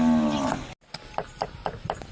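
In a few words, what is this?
knife chopping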